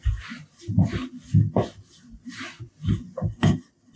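Wooden rolling pin rolling bao bun dough on a floured granite worktop: a scattering of soft, irregular knocks and rolling sounds, the loudest near the end.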